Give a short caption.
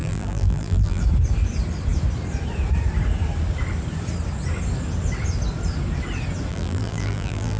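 Outdoor evening ambience: faint scattered bird chirps over a steady low rumble.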